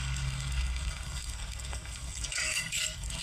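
Omelette batter sizzling in an oiled nonstick frying pan, a steady hiss, with a brief clatter about two and a half seconds in.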